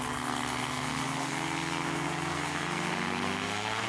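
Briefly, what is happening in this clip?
Two-stroke Rotax 582 engine of a single-seat Merlin gyroplane running with its rotor turning.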